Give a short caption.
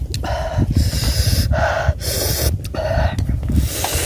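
Heavy panting breaths and open-mouth chewing of a crunchy herb and fried-shallot leaf wrap.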